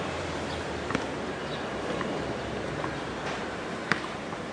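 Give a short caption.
Street traffic outdoors.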